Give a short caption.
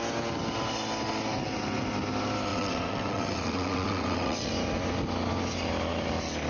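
Engine-powered brush cutter running under load. Its engine note rises and falls as it cuts grass.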